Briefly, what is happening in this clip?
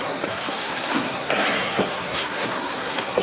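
Steady wind noise on the microphone over choppy river water lapping around a small boat.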